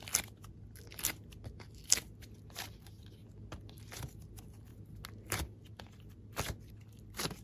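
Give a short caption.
Sticky clicks and pops of soft clay being pulled from a mold and squeezed between the fingers.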